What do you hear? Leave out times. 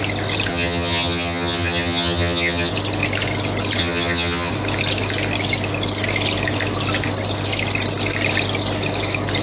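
Water trickling and dripping, a dense patter of small splashes.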